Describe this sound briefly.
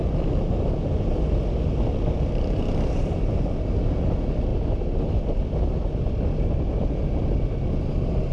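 Yamaha R3's parallel-twin engine running at a steady cruise, under heavy wind rush on the on-board camera's microphone at road speed.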